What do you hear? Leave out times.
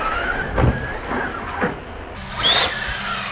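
Traxxas Slash RC truck's electric motor whining, its pitch rising and falling again and again as the throttle is worked up and down.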